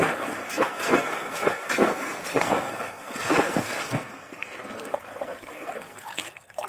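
Shallow river water splashing and sloshing as bamboo fish traps are lifted and thrust down and hands churn the water, heavy for the first half and easing off about halfway through.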